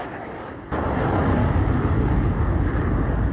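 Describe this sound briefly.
Dassault Rafale fighter jet's twin turbofans, a steady roar from a low pass.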